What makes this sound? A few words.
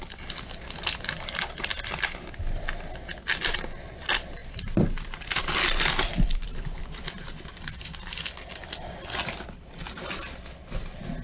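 card pack wrapper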